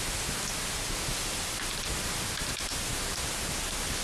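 A handful of sharp computer keyboard keystrokes, bunched together about two to three seconds in, over a steady low background rumble: a short command being typed into an ADB shell.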